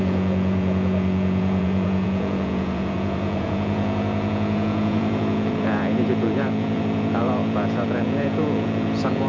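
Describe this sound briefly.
Suzuki GSX-S150's single-cylinder engine running at a steady cruise, heard from the rider's seat. Its pitch eases down slowly.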